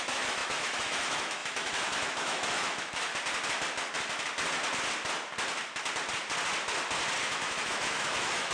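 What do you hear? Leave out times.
A long string of Chinese firecrackers going off loud in a dense, unbroken rapid crackle of bangs, starting abruptly as the fuse reaches the string.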